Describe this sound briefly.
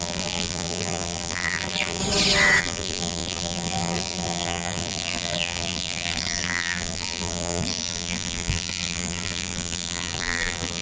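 Many short bird calls and chirps, scattered and overlapping, over a steady faint rural background.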